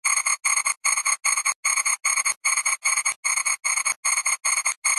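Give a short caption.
Audio worn down by more than ten thousand repeated re-encodings.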